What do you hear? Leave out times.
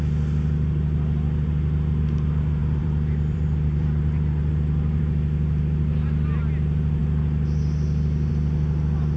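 A steady, low mechanical drone that never changes, with faint distant voices over it.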